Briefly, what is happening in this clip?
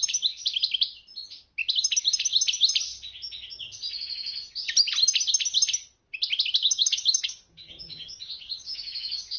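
European goldfinch singing.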